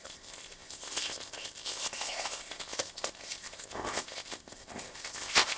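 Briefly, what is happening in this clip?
Crinkling and tearing of packaging being handled.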